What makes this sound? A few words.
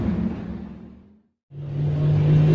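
tractor engine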